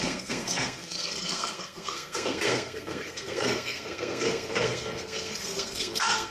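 Tap water running into a stainless steel sink and splashing over a small plastic cup as it is rinsed under the stream. Two brief, sharper sounds stand out, about two seconds in and again near the end.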